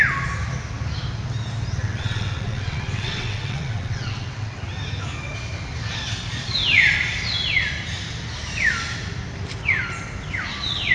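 Animal calls: a series of short, high calls, each sweeping downward, coming more often in the second half, over a low steady background rumble.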